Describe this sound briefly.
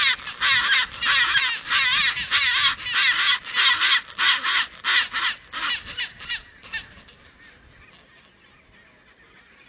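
Chinstrap penguins calling.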